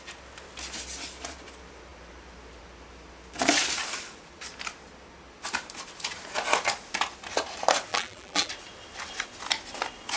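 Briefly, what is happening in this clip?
Cardboard box scraping and knocking on a wooden parquet floor, with the scratch and rustle of a kitten's claws and paws on the cardboard as it plays with the box. A few separate scuffs come first.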